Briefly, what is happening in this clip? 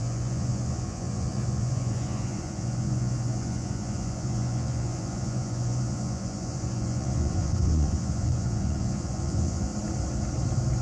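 Diesel engines of motor lifeboats running on the water, a steady low engine hum.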